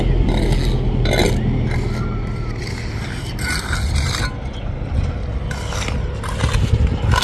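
A handful of short scrapes, about five, spread irregularly, over a steady low rumble.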